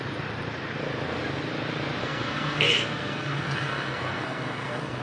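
Steady low background hum of outdoor noise, with one brief sharp sound about three seconds in.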